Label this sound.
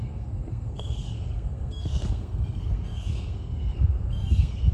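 bird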